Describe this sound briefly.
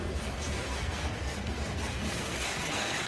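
Loaded covered hopper cars of a freight train rolling past, their steel wheels clicking over the rail joints over a steady rumble.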